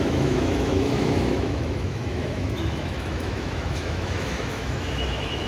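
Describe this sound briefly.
Steady road-traffic noise with a low rumble, mixed with people's voices talking nearby.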